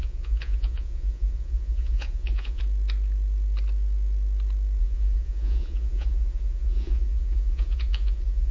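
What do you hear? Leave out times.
Typing on a computer keyboard: a run of irregular key clicks over a steady low hum.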